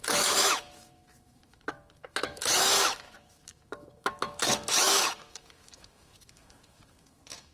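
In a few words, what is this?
impact wrench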